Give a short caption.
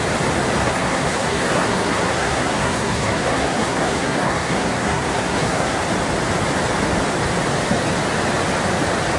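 Steady rushing whitewater of the Eisbach's standing river wave, as fast river water pours over the step and breaks.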